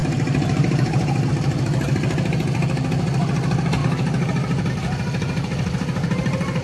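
Small boat engine idling steadily with a fast, even putter, easing off slightly near the end.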